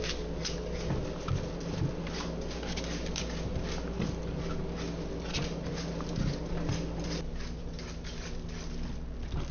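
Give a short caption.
Kitchen knife cutting apples on a plastic cutting board.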